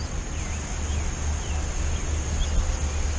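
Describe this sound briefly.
Wind buffeting the microphone as a low, uneven rumble.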